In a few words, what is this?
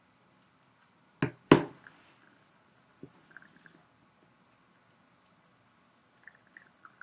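wine glass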